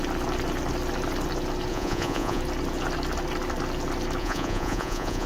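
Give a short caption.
A steady, even watery hiss of liquid.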